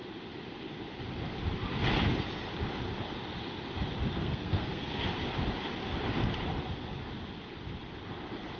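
Wind buffeting the microphone: a gusty rushing noise that swells about two seconds in and eases off near the end.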